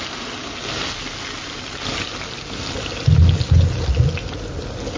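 Vegetable sauce sizzling with a steady hiss in hot frying oil, just after being poured into the pan. A few dull low thumps come about three seconds in.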